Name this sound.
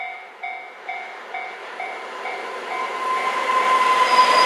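level crossing bell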